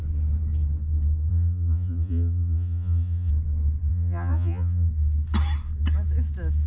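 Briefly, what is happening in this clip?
Steady, pulsing low rumble of wind on the microphone of a camera riding a chairlift.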